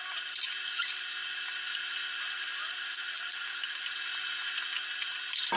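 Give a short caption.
Light clicks of a metal spoon against a plate as water is spread over a tortilla.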